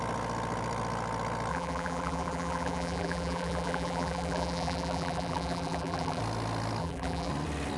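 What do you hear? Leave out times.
An engine running steadily at an even pitch.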